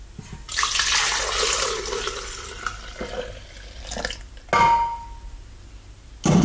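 Milk pouring from a pot into a glass blender jug for about three seconds and trailing off. Then a sharp clink with a brief ring, and a thump near the end.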